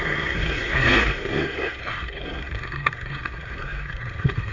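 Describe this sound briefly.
Kawasaki KDX two-stroke dirt bike engine heard from on the bike, the throttle opening and easing off over and over as it rides a rough trail, with rattles from the chassis.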